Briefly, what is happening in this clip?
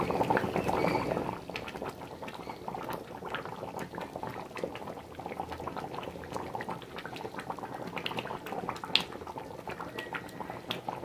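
Chicken and potato curry simmering in a metal pan, the thick gravy bubbling and popping in a steady run of small plops.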